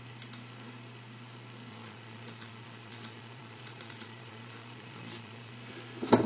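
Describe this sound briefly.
Sparse, irregular light clicks like computer-keyboard keystrokes over a steady low hum.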